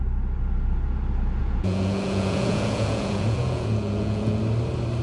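Car engine running at idle, heard from inside the cabin; about two seconds in, the air-conditioning blower switches on with a sudden steady rushing hiss over the engine hum.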